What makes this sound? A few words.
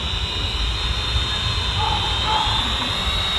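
drone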